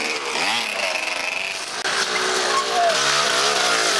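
Dirt bike engines revving up and down as riders work along a wooded trail; the sound breaks off abruptly about two seconds in and picks up again with another bike.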